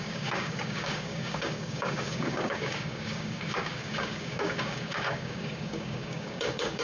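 Plastic meat masher smashing and twisting ground beef in a nonstick frying pan, knocking against the pan bottom at scattered moments, then in a quick run of about six taps a second near the end. The meat sizzles faintly underneath.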